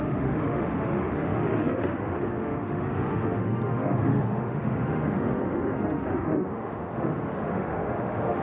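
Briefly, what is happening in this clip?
F-15J fighter's twin jet engines running loud and steady, a dense rushing noise with no breaks.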